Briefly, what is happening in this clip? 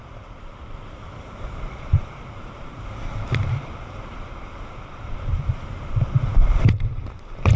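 Whitewater rapid rushing around a kayak, heard close on the boat's camera, growing louder as the kayak drops into the rapid.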